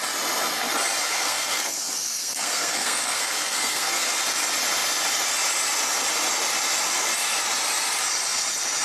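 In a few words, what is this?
gas torch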